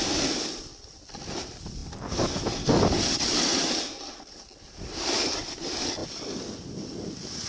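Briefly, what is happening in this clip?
Wind buffeting the microphone.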